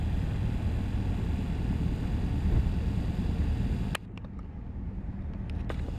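Low, steady rumble of the river ferry's engine under way, with wind hiss on the microphone. A sharp click about three and a half seconds in, after which the hiss drops away for a couple of seconds while the rumble carries on.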